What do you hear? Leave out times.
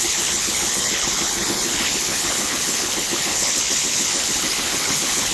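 Air plasma cutter torch cutting through the steel of a flattened oil drum: a steady hiss of compressed air and arc that runs on without a break.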